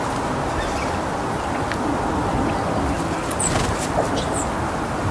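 Common starling pecking at a suet ball in a wire feeder: scattered light taps over a steady low rumble. Two short high bird chirps come close together past the middle.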